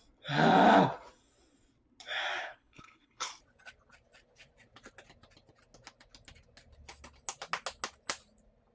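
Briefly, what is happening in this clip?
A man breathing hard in pain from the burn of ghost pepper chips: hissing breaths in and out through the mouth.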